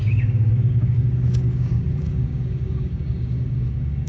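A steady low mechanical hum, like a motor or engine running in the distance, with a bird chirping faintly once near the start.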